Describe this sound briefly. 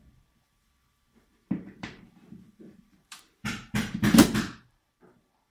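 Clicks, knocks and scraping from a round metal recessed spotlight fitting being handled and pushed up into its hole in the ceiling.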